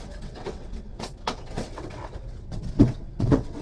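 Handling noises on a tabletop: a few short knocks and clicks, a pair at about a second in and a louder cluster near three seconds, as card packs and packaging are picked up and set down.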